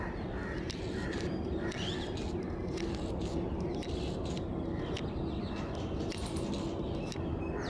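Many birds chirping and calling in short, sharp notes scattered throughout, over a steady background noise with a faint low hum.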